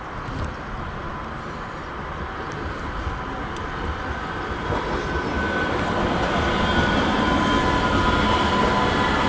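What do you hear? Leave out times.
A red DB Regio electric multiple unit passing on the tracks.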